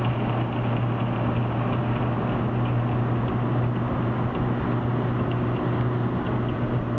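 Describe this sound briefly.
Car driving downhill, heard from inside the cabin: steady engine and road noise with a fine, fast rattle.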